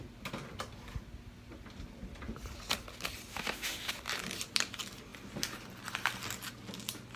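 A printed sheet of paper being crumpled in the hand close to the microphone: a run of sharp crinkles that grows much busier about two and a half seconds in.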